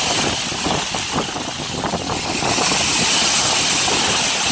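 Sea waves breaking and washing over shoreline rocks, foaming surf with constant splashing; a wave surges louder near the end.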